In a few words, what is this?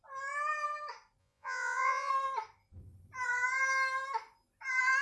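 cat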